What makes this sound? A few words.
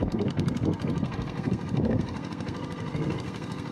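tractor engine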